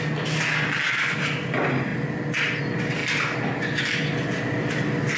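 Plantain being peeled by hand, the skin pulled away in strips: a series of short scraping strokes, about one a second, over a faint steady hum.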